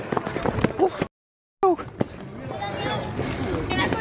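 Quick footsteps and heavy camera-handling noise from people running on brick paving, mixed with shouts and breathless voices. Just over a second in, the sound cuts out completely for about half a second, then voices resume over crowd noise.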